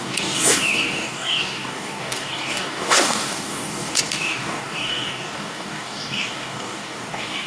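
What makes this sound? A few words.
fishing rod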